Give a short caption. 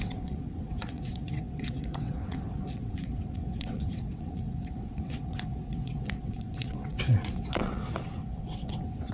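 Thin aluminium kitchen foil crinkling and crackling in small scattered clicks as it is crumpled and wrapped by hand around a USB cable, over a low steady hum.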